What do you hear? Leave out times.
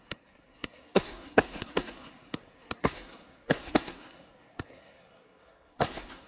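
Fireworks display.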